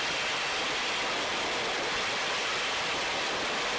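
Helicopter hovering, its engine and rotor noise heard as a steady, loud hiss with no beat.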